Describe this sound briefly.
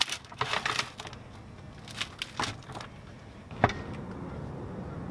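Scattered metal clinks and taps from hand work on a BMW E46 clutch and pressure plate.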